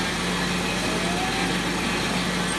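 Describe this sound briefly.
Riding lawn mower engine running steadily under load while mowing, a continuous low drone.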